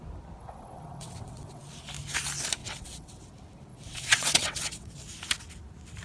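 Thin Bible pages being turned by hand: three rustling flips of the paper, the loudest about halfway through, with a short sharp click between the last two.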